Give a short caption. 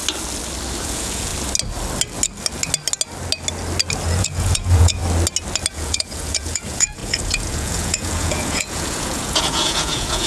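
Food sizzling in hot oil in a cast-iron kazan as tomato paste is fried in it, with a metal spoon clicking and scraping against the pot.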